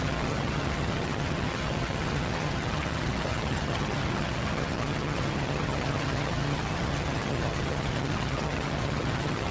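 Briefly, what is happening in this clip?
Steady rain, an even hiss with a fine patter of drops.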